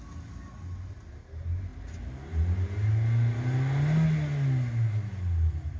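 Kia Sportage engine idling, then revved once. The pitch climbs to a peak about three and a half seconds in and falls back to idle near the end. The engine has just been repaired for a cylinder 4 misfire and shows no fault codes.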